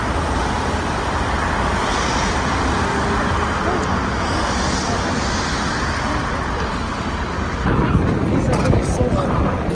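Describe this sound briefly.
Outdoor city street ambience of traffic and distant voices.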